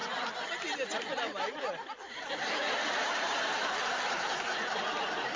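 A theatre audience laughing, the laughter getting louder and denser from about two and a half seconds in.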